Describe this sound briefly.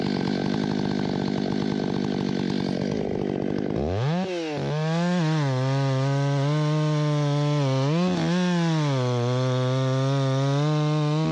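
Stihl MS 661 two-stroke chainsaw at full throttle, bucking a felled white fir log.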